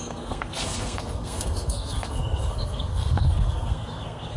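Footsteps through grass with a low rumble on the microphone that swells about three seconds in, a few light clicks, and faint birds chirping in the background.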